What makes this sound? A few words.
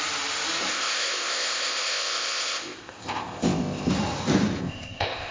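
brake work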